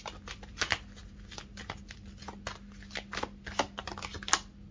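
Tarot cards being shuffled and handled by hand: a run of soft, irregularly spaced card clicks and flicks, over a faint steady hum.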